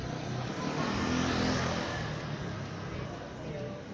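A motor vehicle passing close by on a city street. Its engine and tyre noise swells to a peak about one and a half seconds in, then fades away.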